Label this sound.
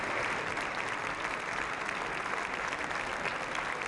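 applause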